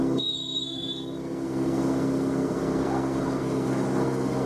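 An engine running steadily at a constant speed. Just under half a second in, a clear high steady tone sounds for about a second.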